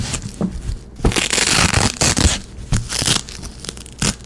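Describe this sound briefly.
Hook-and-loop (Velcro) straps being ripped apart over and over in fast pulls right at the microphone: a dense run of loud, scratchy rips with a few brief breaks.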